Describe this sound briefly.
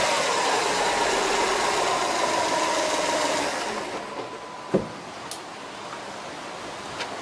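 Subaru WRX STI (VAB) turbocharged 2.0-litre EJ20 boxer four running in the engine bay and revved in free revs.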